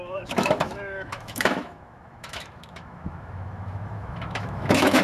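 Microwave oven transformer and loose scrap parts knocking and clattering as they are packed into the gutted microwave's metal cavity. There are sharp knocks at about a half, one and a half and two and a half seconds in, and a longer clatter near the end.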